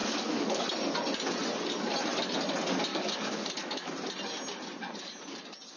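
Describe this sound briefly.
Ford 3600 tractor's three-cylinder diesel engine idling close up with a steady, rapid clatter.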